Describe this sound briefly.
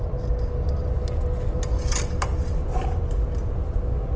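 Engine-oil dipstick handled to check the level.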